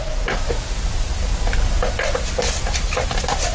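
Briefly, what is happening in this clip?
Screwdriver working the screws of a gasoline chainsaw's plastic top cover: a run of irregular small clicks and knocks of metal on plastic as the screws are undone, over a low steady hum.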